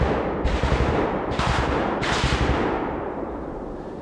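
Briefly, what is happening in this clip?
Automatic gunfire.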